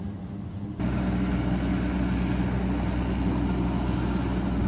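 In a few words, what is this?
boat engine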